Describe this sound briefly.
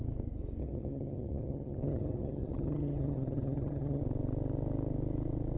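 Onboard sound of a single-cylinder dual-sport motorcycle engine under way, its note rising and falling with throttle and gear changes.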